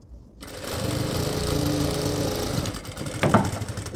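Industrial sewing machine running steadily for about two and a half seconds as it stitches a shoulder seam, then stopping. Near the end come a few sharp clicks, the last the loudest: scissors snipping the thread.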